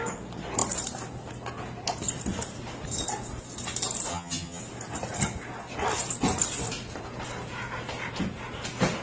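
Two dogs play-fighting, giving irregular short bursts of growling and whining vocal noise mixed with snaps and scuffles.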